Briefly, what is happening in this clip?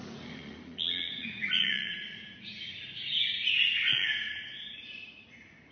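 Caged red-whiskered bulbuls singing: a series of short, warbled phrases with brief pauses between them.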